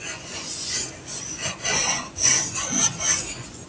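Wooden pencil scratching faintly across paper in a series of short strokes, drawing curved petal outlines.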